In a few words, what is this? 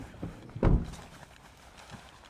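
car door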